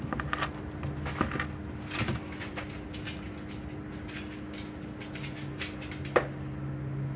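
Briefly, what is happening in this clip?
Wooden spoon stirring crumbly sugar cookie dough in a plastic mixing bowl: irregular soft scrapes and taps.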